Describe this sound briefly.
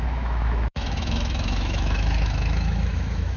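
Street traffic: a steady low engine rumble from road vehicles.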